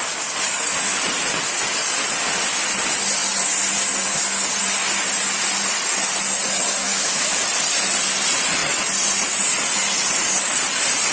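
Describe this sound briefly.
Gas flame torch burning with a steady, unbroken hiss as it is played over the face of a stone slab to give it a flamed finish.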